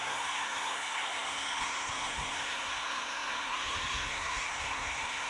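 Handheld hair dryer running steadily, an even rush of air with a constant hum, heating the adhesive around an iPad 2's screen to soften it. A few soft low knocks of handling in the middle.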